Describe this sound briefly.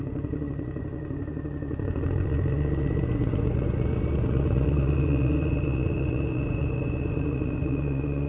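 An engine running, its pitch swelling and falling several times as if revving, with a high whine gliding up and down above it.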